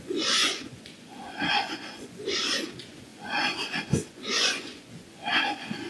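A woman breathing hard and evenly through a plank exercise, quiet hissing breaths about one a second, in and out in turn.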